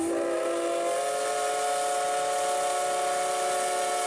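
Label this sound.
steam locomotive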